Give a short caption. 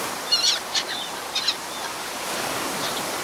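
Ocean waves washing in and out.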